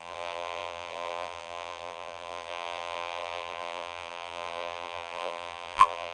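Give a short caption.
Steady static hiss with a thin, old-radio quality.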